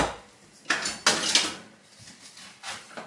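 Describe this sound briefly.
Kitchen handling noise: dishes and cupboard doors knocking and clattering in a run of separate short impacts.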